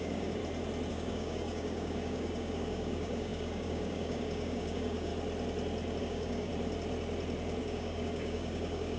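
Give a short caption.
Bobcat compact track loader's diesel engine running steadily with a low drone, held at constant speed while the machine takes up a chain to pull up the dump truck's bed.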